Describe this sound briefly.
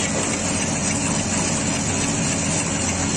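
Mobile flash-butt rail welding plant running with a steady machinery drone.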